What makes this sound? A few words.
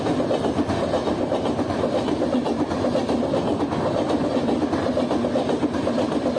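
train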